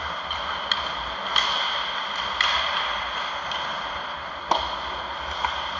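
Ice hockey play: several sharp clacks of sticks hitting the puck and the ice, over a steady wash of skates on ice and rink noise.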